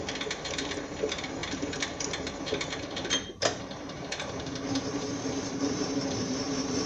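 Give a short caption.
SIEG SC4 bench lathe running while its threading tool cuts an M10 × 1.5 thread in steel: a steady machine hum with crackling from the cut and chips.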